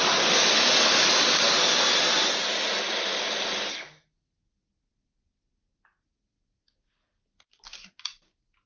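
Dyson V12 Detect Slim cordless stick vacuum running: a steady rush of air with a thin high whine, which cuts off about four seconds in. A few faint clicks follow near the end.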